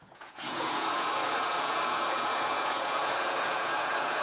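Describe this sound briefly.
A bathroom tap running into the sink in a steady rush: hot water being run to heat the razor blade during a wet shave.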